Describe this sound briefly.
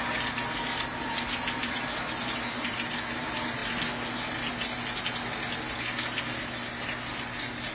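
Brastemp Vantage top-load washing machine filling.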